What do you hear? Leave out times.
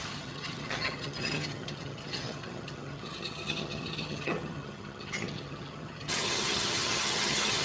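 Water simmering in a frying pan used as a hot-water bath to melt beeswax in a stainless steel cup.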